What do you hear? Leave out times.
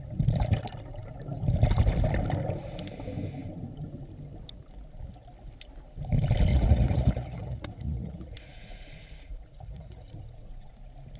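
Scuba diver breathing through a regulator underwater.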